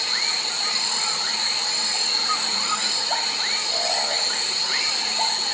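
Swamp frog chorus: many frogs giving short, repeated chirping calls over a steady high-pitched drone.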